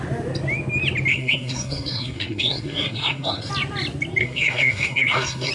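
Oriental magpie-robin (kacer) singing a fast, varied run of whistles, chirps and short glides. A low steady hum sits underneath for the first two seconds.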